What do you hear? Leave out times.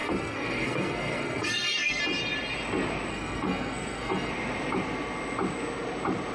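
Flat bed die cutting and hole punching machine running.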